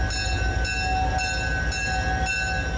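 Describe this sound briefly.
EMD GP30 diesel locomotive rolling slowly in with its passenger train.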